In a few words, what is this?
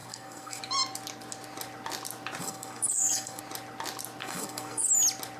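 monkey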